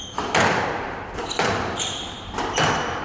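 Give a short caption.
Squash rally.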